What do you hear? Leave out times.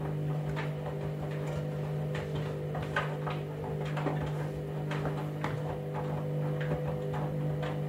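Candy Grand'O Vita front-loading washing machine turning its drum during a wash.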